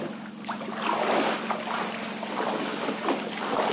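Shallow seawater splashing and sloshing as swimmers churn it, with a run of small splashes, over a faint steady low hum.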